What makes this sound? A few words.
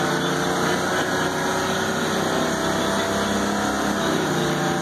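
bus engine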